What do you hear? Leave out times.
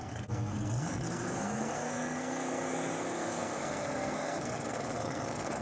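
Turbocharged LS V8 drag car at full throttle in several short cut clips.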